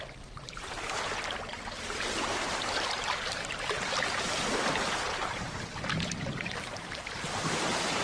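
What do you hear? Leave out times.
Ocean surf washing onto a beach.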